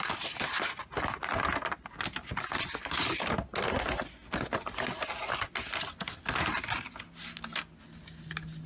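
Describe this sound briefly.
A sheet of wrapping paper folded and creased by hand: crisp rustling and crackling as the paper is lifted, bent and pressed flat.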